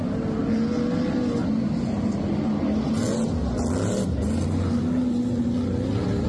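BriSCA F1 stock cars' V8 engines racing past, several at once, their pitch rising and falling as the drivers get on and off the throttle.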